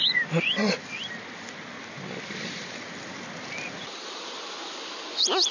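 Fledgling songbird giving short, high begging cheeps while being hand-fed earthworms: a few in the first second, then a quick run of about five near the end, with quiet between.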